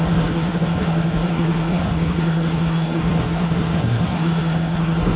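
Steady low machine hum with an even background hiss, unchanging throughout, with no distinct knocks or cuts.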